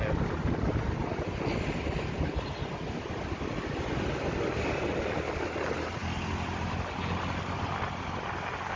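Motorcycle engine running while riding, with wind rushing over the microphone. A steady low engine drone becomes clearer about six or six and a half seconds in.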